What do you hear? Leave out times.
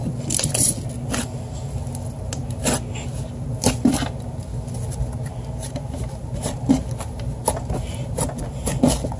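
Slime dusted with baby powder being kneaded and pressed against a tabletop: irregular sticky pops and crackles, some much sharper than others, over a faint steady hum.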